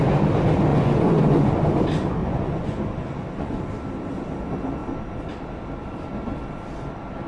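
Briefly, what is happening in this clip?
Osaka Metro 30000 series subway train with Mitsubishi IGBT inverter drive running on the rails.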